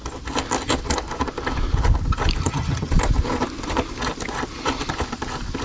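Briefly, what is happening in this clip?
Close handling noise: rubbing and rustling with many small clicks as hands fit a bolt, washers and a nut into a hole in a truck panel.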